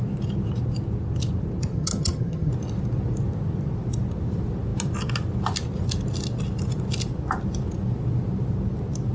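Scattered light clicks and ticks of a small screwdriver and screws being worked into a keyboard's bottom plate, irregularly spaced, over a steady low hum.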